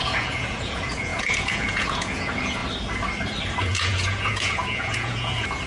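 Eggs tapped on the rim of a stainless steel mixing bowl and cracked open: several short, sharp taps and shell cracks spread out one after another.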